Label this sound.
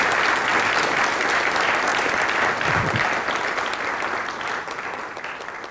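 applause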